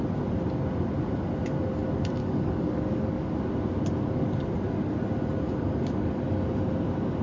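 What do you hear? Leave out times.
Airliner cabin air conditioning: a steady rush of air from the overhead air vents over the cabin's low drone, with a faint steady hum through it.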